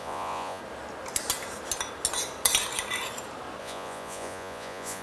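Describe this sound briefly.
Metal spoon clinking and scraping against a small stainless steel soup bowl.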